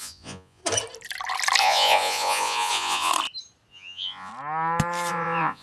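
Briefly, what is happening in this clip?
Light taps and scrapes as cement is worked onto miniature bricks.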